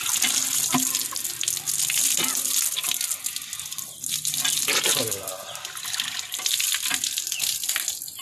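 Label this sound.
water pump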